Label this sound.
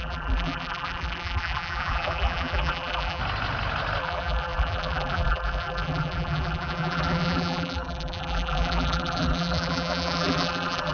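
truck engine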